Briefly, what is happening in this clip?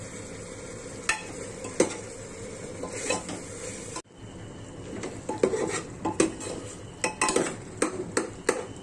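Onion–tomato masala frying in oil in a pressure cooker, sizzling steadily, while a metal spoon stirs it and knocks and scrapes against the pot at irregular moments. The spices are being fried until the masala releases its oil.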